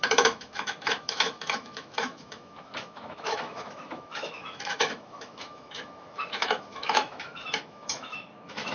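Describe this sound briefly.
Metal clicks and clanks of a red hydraulic bottle jack being set and pumped with a steel bar handle, braced against the lip of an alloy car rim to press a bent section back out.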